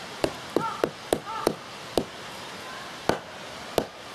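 A hand hatchet wedged in the end of a short log, knocked down together with the log onto a wooden stump again and again to drive the blade through: eight sharp wooden knocks, the first six about three a second, then two more spaced farther apart.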